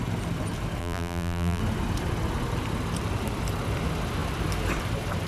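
A car engine running low and steady as a slammed sedan rolls slowly at walking pace.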